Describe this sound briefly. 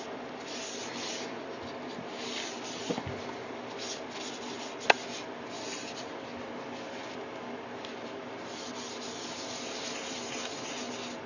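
Rag rubbing an oil finish into a figured-wood guitar fretboard, a steady scratchy back-and-forth rubbing, with a few sharp knocks scattered through.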